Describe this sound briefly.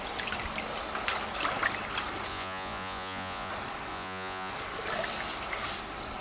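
River water trickling.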